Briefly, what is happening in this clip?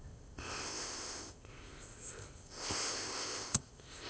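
Masking tape being pulled off the roll and laid on fibreglass in three short rasping rips.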